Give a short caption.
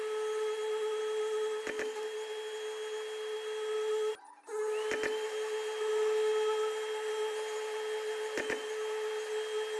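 Electric random orbital sander running at a steady whine while sanding a car's painted bodywork.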